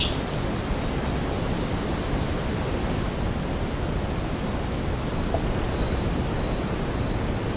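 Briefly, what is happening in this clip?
A faint chorus of night crickets: a steady high-pitched chirring.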